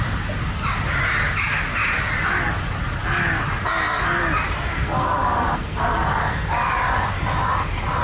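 Birds cawing over and over: a run of harsh, crow-like calls, with one louder call about three and a half seconds in.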